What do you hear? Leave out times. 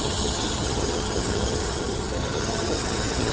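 Small pen-style electric trimmer buzzing steadily as it shaves hair off the sideburn.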